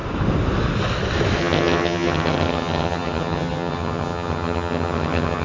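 Sea waves breaking and washing over shore rocks, with wind buffeting the microphone. The surf swells about half a second in, and there is a brief thump near the middle.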